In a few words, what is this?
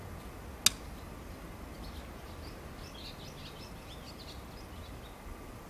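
bird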